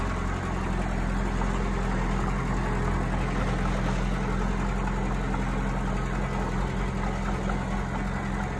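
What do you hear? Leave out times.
Diesel engine of heavy earthmoving equipment running steadily.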